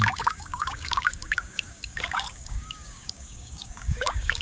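Water splashing and dripping as a fish is lifted by hand out of shallow water: a quick run of small splashes and drips in the first two seconds or so, then more near the end.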